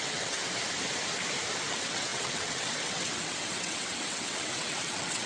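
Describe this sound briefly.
Steady rushing background noise, even and unbroken.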